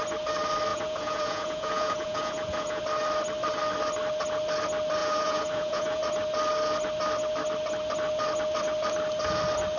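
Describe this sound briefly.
Root 3 Lite CNC router milling a copper-clad PCB: a steady whine from the spindle over fast, irregular ticking and scratching from the cutter and motors.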